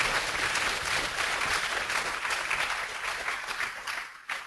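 Audience applauding, the clapping of many hands, which thins out near the end and then cuts off suddenly.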